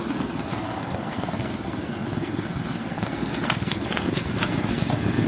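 Gas blowtorch burning with a steady hiss, used for heat-shrinking a cable termination, with several sharp clicks and taps in the second half.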